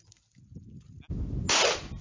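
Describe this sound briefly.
Six rifle shots at uneven spacing from a Bushmaster AR-15 in .223 and a Riley Defense AK-pattern rifle in 7.62x39mm, fired at bulletproof plastic airplane window panels, which they go through.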